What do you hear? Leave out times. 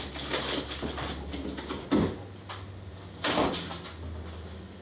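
Scattered knocks and rustling from someone moving about out of sight.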